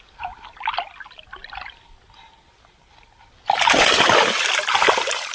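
Water splashing. A burst of splashing starts suddenly a little past the middle and lasts about two seconds, after faint trickling: a black bass being released at the water's surface and kicking away.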